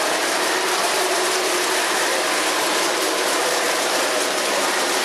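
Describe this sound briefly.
Model diesel train rolling along its track with a string of boxcars, under a steady hubbub of background chatter.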